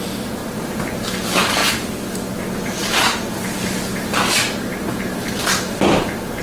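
A person shifting and moving about on their feet: a few short, soft noises, then one sharp knock just after five and a half seconds in, the loudest sound, over a steady low hum.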